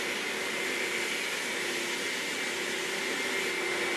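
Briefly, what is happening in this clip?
Wet-extraction vacuum running.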